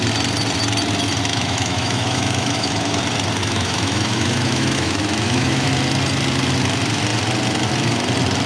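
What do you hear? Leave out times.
Petrol-engined handheld rock breakers running steadily as they hammer into the jade-bearing rock, with the engine pitch wandering slightly.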